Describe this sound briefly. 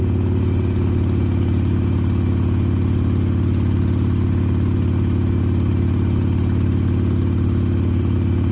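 Harley-Davidson Iron 883 Sportster's air-cooled V-twin idling steadily through Vance & Hines Short Shots slip-on exhaust, a constant low pulsing note with no revs.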